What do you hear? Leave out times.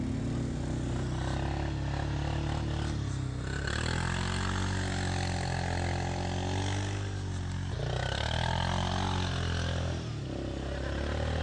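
Four-wheeler (ATV) engine running as it is ridden around a track, the engine note repeatedly rising and falling as the rider speeds up and eases off.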